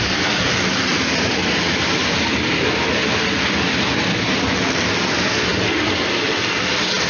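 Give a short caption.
Hornby OO gauge model trains running round the layout track, a steady running noise of wheels on rails and small motors.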